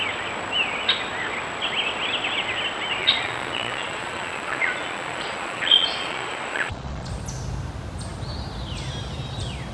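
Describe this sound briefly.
Wild songbirds chirping and calling over a steady outdoor hiss.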